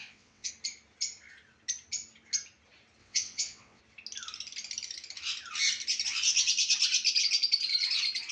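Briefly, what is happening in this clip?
Many caged Java sparrows chirping together: stretches of dense, overlapping chatter alternate with runs of separate sharp chirps. A faint steady hum sits underneath.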